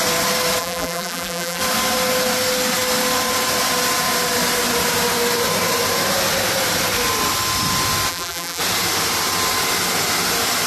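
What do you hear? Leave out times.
Handheld electric paint sprayer running steadily as paint is sprayed onto the walls and ceiling: an even hiss with a steady whine.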